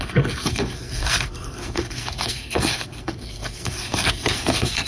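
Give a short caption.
1986 Topps cardboard baseball cards being flipped off a stack one at a time and dropped onto piles, giving faint, irregular soft clicks and rustles.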